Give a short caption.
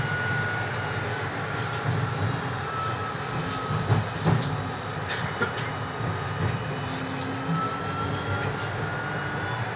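Zurich tram running along its tracks, heard from inside the car.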